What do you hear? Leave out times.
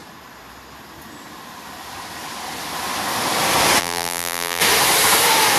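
Great Western Railway diesel multiple unit passing through the station at speed.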